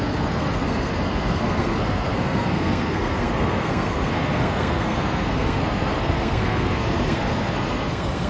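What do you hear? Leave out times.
Dettifoss, a waterfall with a huge volume of water, rushing: a steady, deep, unbroken roar of falling water.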